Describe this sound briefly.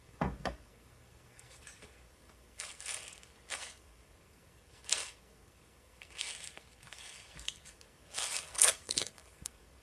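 Scattered short, crackly rasps as black pepper is dispensed from a spice container over an omelette in a cast iron skillet.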